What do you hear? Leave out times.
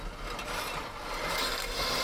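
Firewood burning in a domed wood-fired oven.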